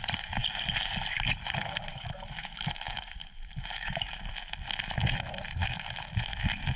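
Underwater sound of a hand fanning gravel and silt out of a bedrock crack in a creek bed: a steady rush of water, many small clicks of stones knocking together and low thumps of water being pushed.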